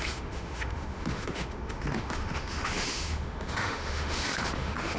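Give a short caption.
Cardboard gift box being opened by hand and its card and paper packaging handled: an irregular run of light taps, clicks, scrapes and paper rustles.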